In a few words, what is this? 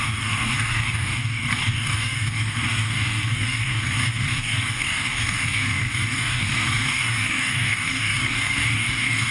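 rally car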